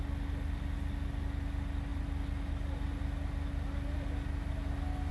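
A large engine of the demolition machinery running steadily at one speed, a low unchanging drone with a constant hum.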